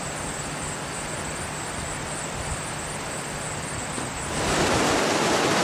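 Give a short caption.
Rushing river water.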